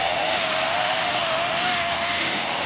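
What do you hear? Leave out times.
Brush cutter with a line trimmer head running hard as it cuts tall grass.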